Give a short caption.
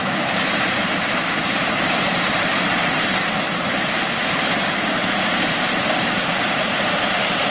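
Gleaner S77 class 7 combine harvesting corn, its engine and threshing machinery running steadily and growing louder as it approaches.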